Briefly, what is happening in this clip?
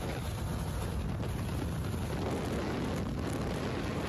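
V8-swapped Ford Ranger pickup accelerating hard from a standing start in a drag race, heard from inside the cab: the engine pitch climbs and drops back at each gear change.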